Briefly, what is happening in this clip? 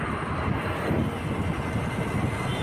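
Wind rushing over the microphone with engine and road noise from a moving motorbike, at a steady level.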